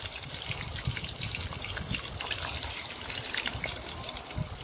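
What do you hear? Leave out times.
Pieces of mutton snapper frying in hot oil in a cast-iron pot, a steady sizzle with small clicks from a metal fork turning them.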